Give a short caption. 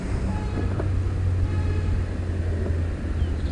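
Steady low engine hum.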